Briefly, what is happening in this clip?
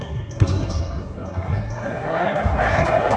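A basketball bouncing on a hardwood gym floor in repeated sharp thuds during play, over crowd voices echoing in the gym.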